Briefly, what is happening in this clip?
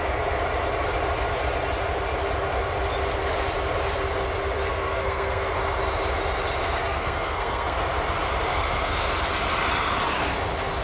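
Slow-moving Canadian Pacific freight train of tank cars rolling past, steel wheels rumbling steadily on the rails.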